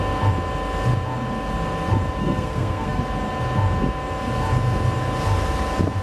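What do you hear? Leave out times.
Ship's diesel engine running steadily: a low, pulsing rumble with a constant hum of steady tones over it, and wind buffeting the microphone.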